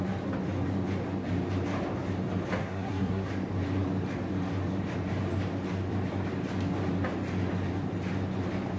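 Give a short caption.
Clay tile factory machinery, the tile press and conveyor belt, running with a steady low hum and rattle. Irregular clacks come from clay tiles being knocked together as they are taken off the belt and stacked.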